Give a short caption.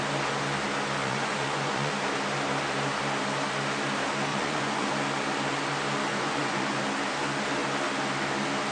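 Large metal-caged Mastercraft fan running steadily: an even rush of air with a low steady hum underneath.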